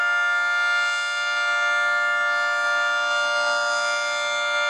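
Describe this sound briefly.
Federal Signal 3T22 three-tone outdoor warning siren sounding its steady alert signal: a loud, sustained chord that holds one pitch without rising or falling.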